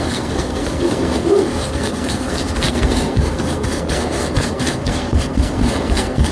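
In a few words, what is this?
hand handling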